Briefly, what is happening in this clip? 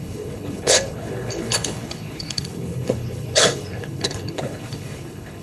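Small metallic clicks and clinks of a motorcycle timing chain, cam sprocket and a thin metal hand tool being worked at a single-cylinder engine's head.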